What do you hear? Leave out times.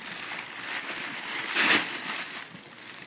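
Tissue paper crinkling and rustling as a dog paws and noses at a ball toy lying on it, in uneven bursts.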